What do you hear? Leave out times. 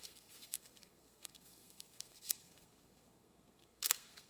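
Trading cards being handled and flicked through, with faint clicks.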